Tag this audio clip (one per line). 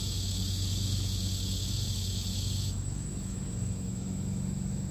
Cicadas
Peaceful
Real